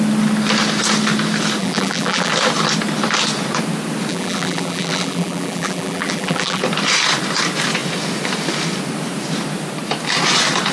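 Plastic bags crinkling and rustling as they are handled, with light scrapes of powder being spooned from a small glass jar, in short scattered bursts.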